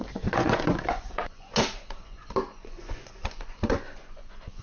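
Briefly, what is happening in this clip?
Thin plastic sheet crinkling and crackling in irregular bursts as a Shiba Inu puppy bites, tugs and snaps at it.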